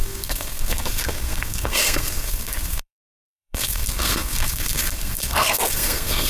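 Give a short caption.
Close-miked eating sounds: a bare hand squishing and scraping biryani rice and egg curry gravy together on a plate, with chewing and mouth clicks, sped up to double speed.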